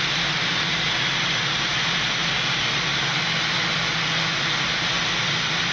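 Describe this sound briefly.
Boeing 787 flight-deck noise in flight on approach: a steady rush of airflow and air conditioning with a constant low hum underneath.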